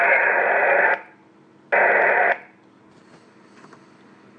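Loud, narrow-toned hiss from a 144 MHz amateur radio transceiver's speaker. It cuts off abruptly about a second in, comes back for about half a second, then stops, leaving only a few faint clicks.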